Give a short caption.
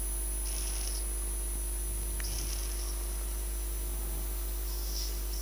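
Steady electrical hum from the endoscopy room equipment, with a few short, soft hisses scattered through it.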